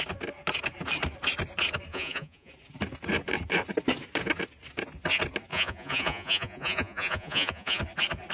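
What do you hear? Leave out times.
Socket ratchet clicking as it turns a thread tap through the port of an aluminium H22 thermostat housing, cutting threads for a -6AN fitting.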